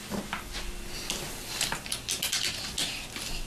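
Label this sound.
toy train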